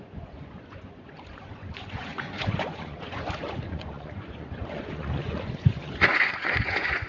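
Water splashing and sloshing with scattered knocks, and wind on the microphone; the splashing grows louder about six seconds in.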